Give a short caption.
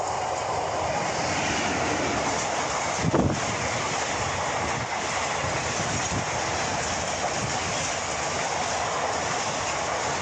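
Express passenger train passing close at speed.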